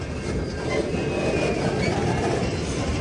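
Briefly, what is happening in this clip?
Freight train cars rolling past with a steady rolling noise.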